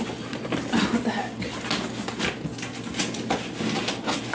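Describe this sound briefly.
Cardboard shipping box being handled and lifted.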